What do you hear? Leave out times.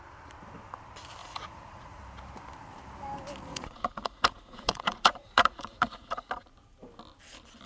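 Sticks of firewood knocking and clattering as they are handled and dropped on a woodpile on pavement.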